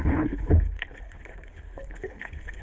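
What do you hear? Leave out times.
Underwater sound through a submerged camera.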